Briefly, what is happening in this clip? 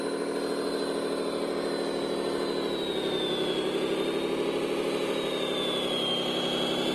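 Radio-controlled Komatsu WA600-6 model wheel loader running: a steady engine-like drone that dips and picks up again with the throttle, over a thin high whine that glides up and down as it drives.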